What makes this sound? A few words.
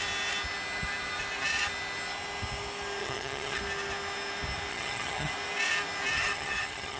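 rotary tool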